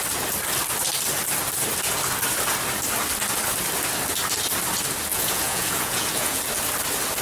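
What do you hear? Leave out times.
Steady rain falling, a dense even patter of raindrops with many small sharp drop ticks.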